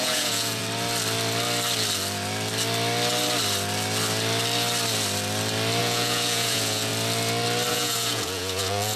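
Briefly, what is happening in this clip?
Petrol brush cutter fitted with an XLK floating blade and vine-cutting attachment, running under load as it mows through vine-tangled weeds.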